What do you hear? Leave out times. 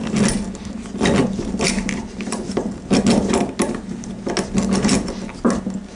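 Eggbeater hand drill being cranked steadily, its toothed gears clattering and a 1/8-inch twist bit rasping its way into softwood, rising and falling in uneven pulses with the turns of the crank.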